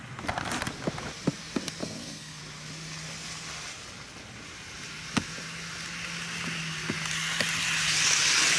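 N-gauge model of a Kintetsu 1252 series train running on its track: a steady motor hum and a hissing wheel-on-rail whir that grows louder as the train approaches, loudest near the end. A few sharp clicks come about half a second in, and another near the middle.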